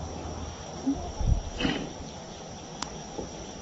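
Near quiet, with faint sounds of hands handling a fishing rod and line, a few soft knocks, and one sharp click about three seconds in.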